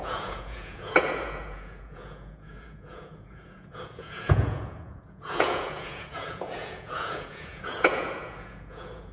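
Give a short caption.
Heavy, forceful breathing of a man working through a kettlebell long cycle (clean and jerk) with two 24 kg kettlebells: clusters of sharp exhalations and gasps.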